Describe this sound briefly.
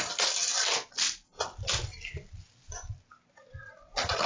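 Plastic shrink-wrap being torn off a sealed Panini Select UFC trading card box and its cardboard lid opened.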